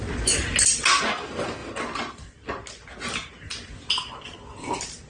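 Metal chopsticks clicking and tapping against plates and bowls during a meal: a few sharp clicks, the loudest about a second in, then fainter scattered taps.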